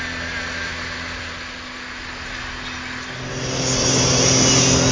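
Yamaha WaveRunner jet ski's engine running steadily under way, growing louder about three seconds in as a high whine joins it.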